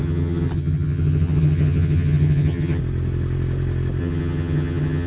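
Sport motorcycle's inline-four engine idling steadily at a standstill, with one short click just under a second in.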